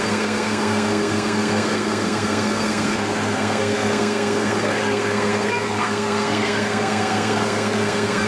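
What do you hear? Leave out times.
Olive oil mill machinery running with a loud, steady hum over children's chatter.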